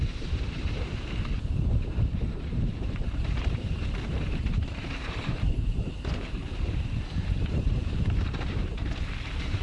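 Wind rushing over the camera microphone together with the rumble of mountain-bike tyres rolling fast over a dirt trail on a descent.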